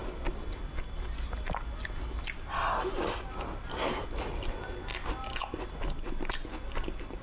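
Close-up mouth sounds of a person biting and chewing a Chinese shortbread cookie (tao su) coated in thick black sesame paste: irregular soft crunches and wet mouth clicks.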